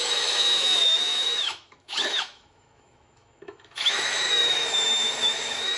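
Cordless drill with a 6-inch-long bit boring pilot holes, running with a steady high whine for about two seconds before stopping. A short burst winds down, and after a pause a second run of about two seconds stops abruptly near the end.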